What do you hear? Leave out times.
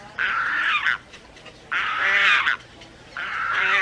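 Pelican calling.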